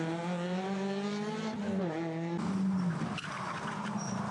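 A rally car's engine revving hard under acceleration, rising in pitch with a brief dip at a gearchange about two seconds in. After a sudden change, a Subaru Impreza rally car's flat-four runs on while its tyres skid as it slides through a bend.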